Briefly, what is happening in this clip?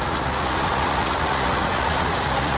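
Diesel engines of heavy Tatra military trucks running as the trucks drive past one after another, a loud, steady rumble.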